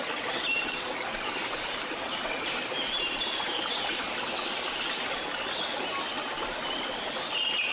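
Water flowing and trickling steadily, with birds chirping briefly over it and a louder burst of chirps near the end.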